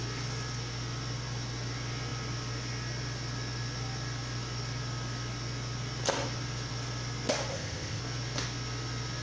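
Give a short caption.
Steady hum of running machinery, with a few short knocks from meat being handled on a stainless steel table.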